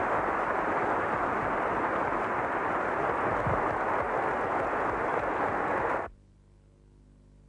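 Audience applauding, a steady dense clapping that cuts off abruptly about six seconds in, leaving only a faint hum.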